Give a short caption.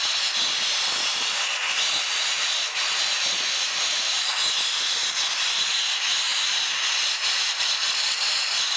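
Abrasive shot blaster: compressed air and grit jetting from the nozzle onto a curved body panel, a loud, steady, high hiss as the paint is stripped to bare metal.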